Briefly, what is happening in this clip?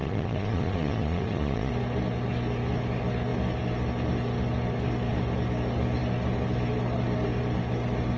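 GE dishwasher running mid-cycle.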